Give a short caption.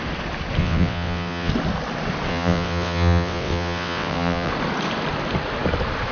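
Shallow seawater sloshing.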